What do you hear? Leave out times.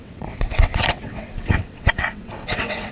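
Camera handling noise.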